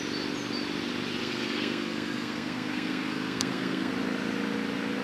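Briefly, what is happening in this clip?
Piper PA-28-161 Warrior III light aircraft taxiing, its four-cylinder Lycoming piston engine and propeller running at low power.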